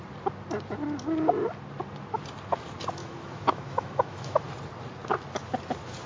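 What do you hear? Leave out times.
Cochin and Silkie bantam chickens clucking softly a few times, low and brief, among many small clicks and ticks as the birds peck at the ground.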